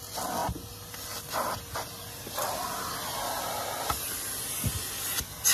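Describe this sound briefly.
Henry cylinder vacuum cleaner running as its hose nozzle works over a car's interior, a steady suction hiss broken by short knocks and rubs of the nozzle.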